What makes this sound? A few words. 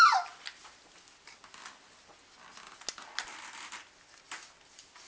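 puppy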